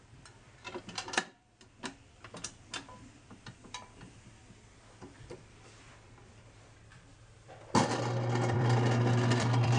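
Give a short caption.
Clicks and knocks of the grater disc and hinged hopper of a Royal SKS vegetable processor being handled.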